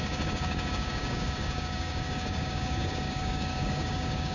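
Helicopter rotor and engine noise: a steady low, rapidly pulsing thrum with a constant high whine above it.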